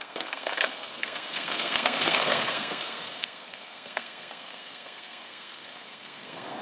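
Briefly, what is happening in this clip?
A tree coming down through the canopy: sharp snaps of breaking wood.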